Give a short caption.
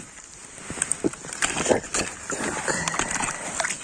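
Crunching snow and rustling glove and sleeve as a wooden ice-fishing tip-up is handled at the hole.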